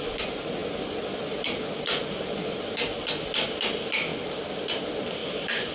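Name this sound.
spoon and bowl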